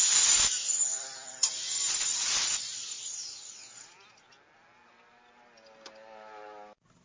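Handheld electric circular saw cutting through a teak beam in two loud passes of about a second each, then its motor whining as it winds down. The sound stops suddenly near the end.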